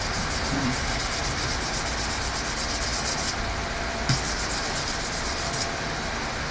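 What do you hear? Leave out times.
Hand sanding a thin metal horn-button contact on 400-grit sandpaper, cleaning it.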